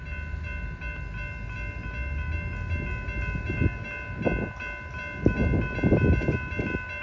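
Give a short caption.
Railroad grade-crossing warning bell ringing steadily over a low rumble that grows louder as a train approaches.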